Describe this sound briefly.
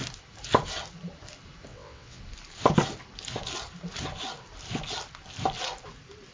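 A kitchen knife cutting raw meat into chunks on a wooden cutting board. The blade knocks on the board in irregular strokes, a few of them sharper and louder than the rest.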